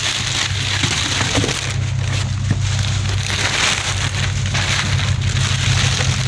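Plastic bag around a frozen block of squid crinkling and crackling as it is handled and lifted out of the hold, over a steady low engine hum.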